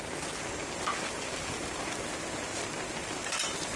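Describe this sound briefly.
Chicken-leg ramyeon broth boiling hard in a wide cauldron-lid pan (sotttukkeong), a steady bubbling hiss. A few sharp clicks and taps come through it.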